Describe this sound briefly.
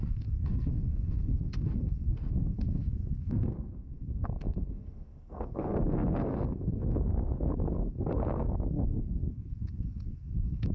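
A hiker's footsteps and trekking-pole taps on a dry, rocky dirt trail, a rapid run of short crunches and clicks over a steady low rumble.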